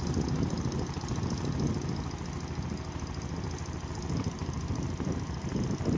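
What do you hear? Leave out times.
A small aircraft tow tractor's engine running steadily as it tows a biplane, with small rises and falls in level.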